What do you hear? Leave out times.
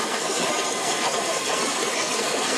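Heavy rain falling steadily on a zinc sheet roof, a dense, even hiss of drops with no letup.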